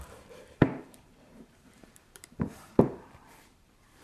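Handling of a photo album and its solid wooden box: a few short, light knocks and taps as the album is lifted out and the box is moved, about a second in and twice near three seconds, with faint rustling between.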